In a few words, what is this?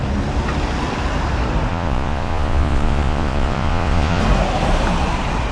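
traffic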